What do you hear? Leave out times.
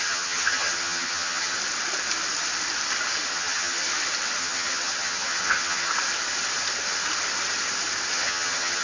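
Shallow water flowing down over concrete steps, a steady trickling rush with a few small splashes.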